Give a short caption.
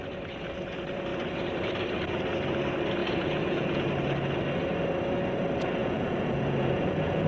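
Workshop machinery running.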